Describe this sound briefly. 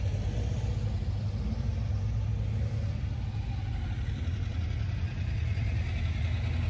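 Classic air-cooled Volkswagen Beetle flat-four engines running at low speed as the cars roll past one after another, a steady low rumble with a couple of brief rises in engine note.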